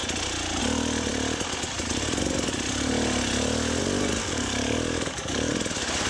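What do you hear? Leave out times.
KTM two-stroke enduro dirt bike under way on a muddy track, its engine note rising and falling with the throttle in repeated revs.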